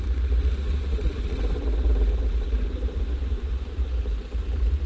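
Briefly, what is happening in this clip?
Original Prusa i3 MK3S 3D printer printing: the X- and Y-axis stepper motors drive the print head and bed, giving a steady low rumble with a mid-pitched hum that wavers as the moves change.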